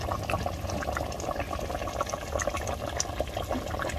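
Chicken gravy bubbling as it simmers in a pot, with many small irregular pops and crackles over a steady low hiss.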